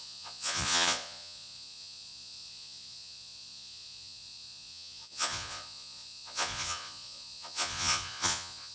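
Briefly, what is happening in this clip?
Predator 212cc single-cylinder four-stroke engine, fitted with a stage 2 performance kit, being pull-started with its recoil starter.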